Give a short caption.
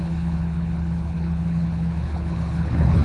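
Large engine running steadily, a constant low drone with a hum.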